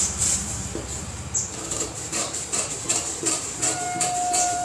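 Scissors snipping through a paper pattern in a run of short, crisp cuts, about three a second, with the paper rustling as it is handled.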